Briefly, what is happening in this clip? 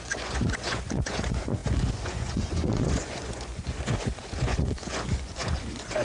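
Hoofbeats of a palomino mare in loose arena dirt as she runs, stops and turns back: a string of uneven thuds.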